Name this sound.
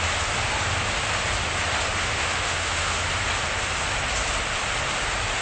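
ambient noise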